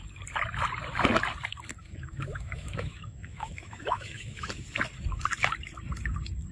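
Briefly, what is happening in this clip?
Water splashing and sloshing as long-tailed macaques swim and dive in a pool: irregular bursts of splashing.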